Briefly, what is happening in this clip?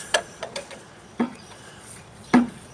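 Steel pipe wrench clinking and knocking against a hydraulic cylinder's end cap as it is repositioned and turned to unscrew the tight cap.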